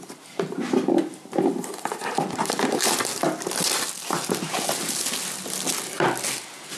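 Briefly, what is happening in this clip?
Clear plastic shrink wrap being torn and pulled off a sealed trading-card box by hand, crinkling and crackling in irregular bursts with a few sharp snaps.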